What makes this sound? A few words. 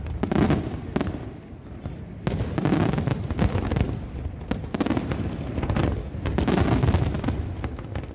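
fireworks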